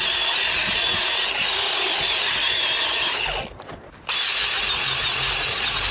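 Cordless angle grinder with a flap sanding disc, running steadily as it sands the surface of an oak log. It drops out for about half a second around three and a half seconds in, then runs again.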